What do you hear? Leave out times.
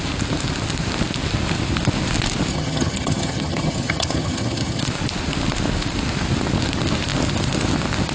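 Wood fire burning and crackling, with sharp irregular pops, a few of them loud, over a steady low rush of flame.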